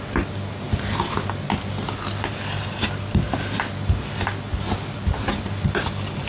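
Metal spoon scraping and knocking in a plastic tub as it works and breaks up semi-frozen peach ice, giving light irregular clicks about once or twice a second.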